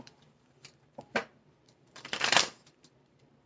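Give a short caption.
A tarot deck being shuffled by hand.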